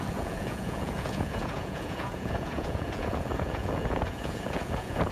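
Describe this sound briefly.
BR Standard Class 5 steam locomotive No. 73082 Camelot running along the line, heard close up from its footplate: a steady heavy rumble of wheels and motion, with the wheels clicking over the rail joints.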